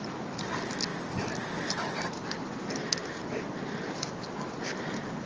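Golden retrievers and their puppies moving about on grass, faint, with many scattered light clicks and metallic jingles.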